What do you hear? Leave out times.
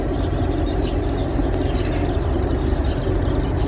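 Honeybee buzzing with its wings: a steady, even hum.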